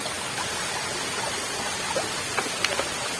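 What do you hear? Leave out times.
Steady rush of fast-flowing water in an irrigation channel.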